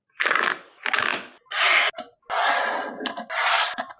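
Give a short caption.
Small magnetic metal balls clicking and clattering as they snap together and are pushed and slid along with a plastic card: a fast, uneven run of sharp clicks and short rattles.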